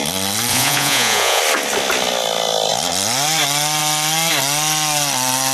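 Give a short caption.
New West 628 two-stroke chainsaw cutting sengon wood at high revs. Its engine note wavers as the chain bites and bogs under load, and a few times the engine drops off and revs back up.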